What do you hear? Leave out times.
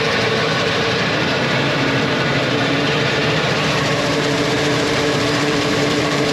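Tractor engine and grain bag extractor running steadily while the extractor's auger pours grain into a semi trailer.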